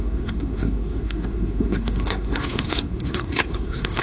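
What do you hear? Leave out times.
Heart-shaped pieces of slime being pushed and peeled out of a flexible plastic ice-cube tray.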